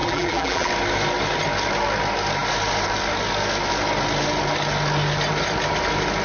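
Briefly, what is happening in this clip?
Wood lathe running steadily as a hand-held chisel cuts into a spinning laminated cane cricket-bat handle blank, turning it round. A steady motor hum.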